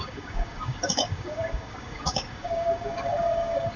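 Computer mouse clicking: two quick double-clicks, about a second in and again a little over two seconds in.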